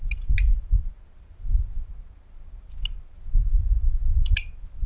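A few scattered computer keyboard keystrokes, sharp clicks spaced a second or more apart, over a low rumble.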